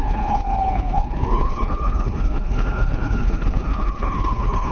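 Fire engine siren in a slow wail: the pitch falls for about a second, rises for about two seconds, then falls again. Under it is the steady low rumble of the truck's engine and road noise, heard from inside the cab.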